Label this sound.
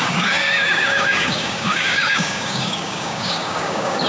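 horse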